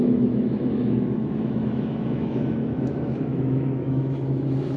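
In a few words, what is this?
boat motor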